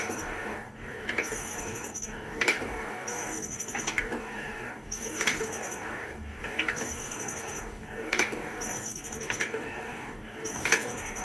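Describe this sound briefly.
A battery-powered motorized cat toy running.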